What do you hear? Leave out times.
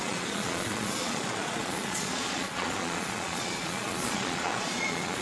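Steady machine noise of a PET water-bottle rinsing-filling-capping line and its conveyor running, an even dense hiss with occasional light clicks.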